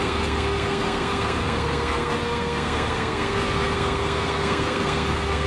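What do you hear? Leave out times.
XCMG XLS803 asphalt distributor truck running steadily.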